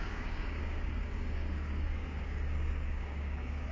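A motor vehicle's engine running close by: a steady low rumble over general street noise.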